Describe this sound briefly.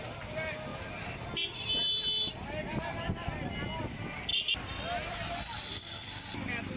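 Busy road with crowd chatter over passing motor traffic.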